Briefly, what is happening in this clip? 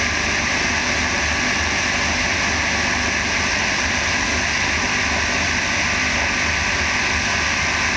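Sonex light aircraft's engine and propeller running steadily in flight, heard from under the wing with a heavy rush of wind over the camera.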